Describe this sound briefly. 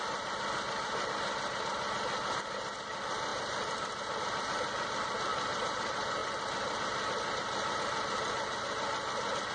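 Four-cylinder car engine idling rough with a misfire, while its spark plug wires are pulled off one at a time to find the dead cylinder.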